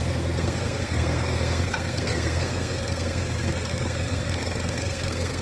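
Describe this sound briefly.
Farm tractor's diesel engine running steadily while the tractor backs up a loaded trailer and raises its hydraulic tipper.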